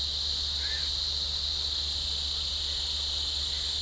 Ludrong Zur Lam 11 NE, Thimphu, Bhutan - Tree Ears Recording of Cicadas
Tree Ears Recording of Cicadas - 2. October 2022 - Recorded with Sonorous Objects SO.1 mics and Centrance Mixerface to iphone.